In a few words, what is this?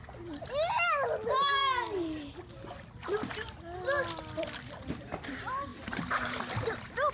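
child splashing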